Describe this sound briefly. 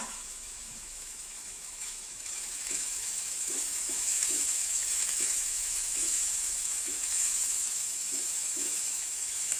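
Food frying in hot oil, with a steady sizzle.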